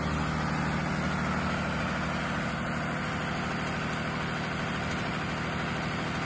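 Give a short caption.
Iveco 8061 six-cylinder diesel engine driving a fire pump runs steadily under load.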